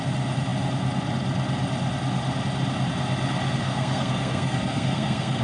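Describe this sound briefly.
Claas Lexion 670 combine harvester running under load while cutting barley: a steady, heavy engine and machinery drone that grows gradually louder as the machine comes closer.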